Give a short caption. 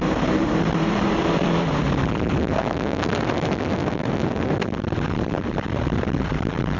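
Car engine under hard acceleration heard from inside the cabin.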